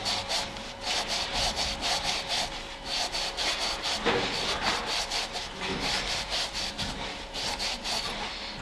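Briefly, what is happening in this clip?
Abrasive scouring pad scrubbing a metal brake caliper piston by hand.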